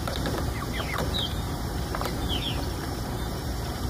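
Young poultry, the pen's Bourbon Red turkeys and Jersey Giant rooster, giving short, high, faint peeps, several sliding down in pitch, scattered irregularly.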